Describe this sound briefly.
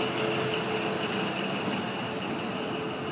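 Alco RS4-TC-1A diesel switcher locomotive running and pushing its train away, a steady engine sound with a held tone.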